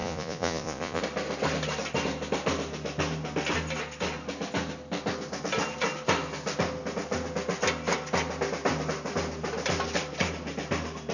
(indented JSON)
{
  "title": "Maintenon, France - Outdoor candles parade",
  "date": "2018-07-13 23:00:00",
  "description": "Children walking in the streets, during an outdoor-candles parade. Children are very proud and happy ! Sorry for the span, I didn't think about it.",
  "latitude": "48.59",
  "longitude": "1.58",
  "altitude": "100",
  "timezone": "Europe/Paris"
}